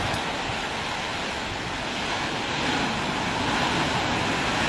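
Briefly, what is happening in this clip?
Heavy storm surf breaking on the shore with strong wind blowing over the microphone.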